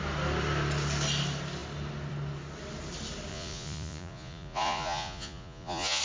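Swedish-steel gyuto kitchen knife slicing raw beef on a wooden chopping board: soft slicing strokes, then a sharp click about four and a half seconds in and a louder swish of the blade about a second later.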